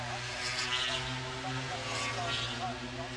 Silverstone Circuit, Towcester, UK - british motorcycle grand prix ... 2021
moto grand prix free practice two ... maggotts ... dpa 4060s to MixPre3 ...
27 August 2021, ~14:00